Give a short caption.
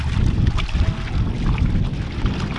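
Water sloshing and splashing as hands rub and stir vegetables in a large aluminium pot full of water, in short irregular splashes, over a steady low rumble of wind on the microphone.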